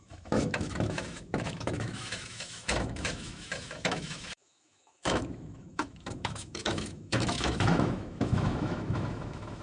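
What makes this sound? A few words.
knocks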